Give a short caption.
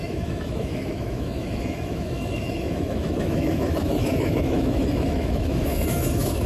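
Double-stack intermodal well cars rolling past close by.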